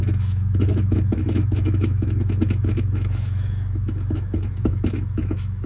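Pen writing on a paper sheet on a desk: a dense run of short scratches and taps as the words are written, over a steady low hum.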